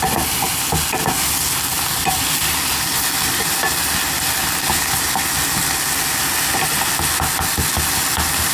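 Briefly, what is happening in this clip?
Ground meat, onion and tomatoes sizzling in a pot as a wooden spatula stirs and scrapes through them. Sharp knocks of the spatula against the pot come in bunches over a steady frying hiss.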